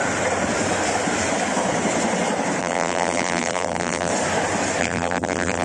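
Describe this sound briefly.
Class 450 Desiro electric multiple unit pulling out of the platform.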